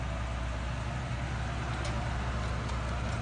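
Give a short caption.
Triton V10 engine of a 1999 Ford F-350 Super Duty idling: a steady, even low hum.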